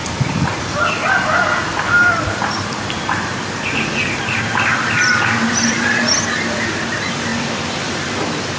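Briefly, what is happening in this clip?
Birds chirping and calling in short bursts, with a few sharp clicks among them.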